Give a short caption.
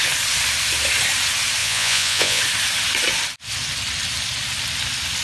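Pork sizzling as it stir-fries in hot oil in a metal wok, with the metal spatula clicking and scraping against the pan as it is turned.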